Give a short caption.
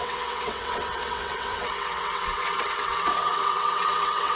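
CNC mini mill spindle running at 1200 RPM with a quarter-20 tap drill in it during a drilling cycle.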